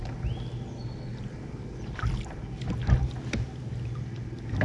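Handling noise on a fishing kayak: a few scattered knocks and bumps as the paddle and rod are moved against the hull, the loudest about three seconds in, over a steady low hum.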